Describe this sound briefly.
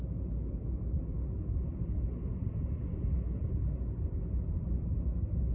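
Wind buffeting the phone's microphone: a steady, fluttering low rumble.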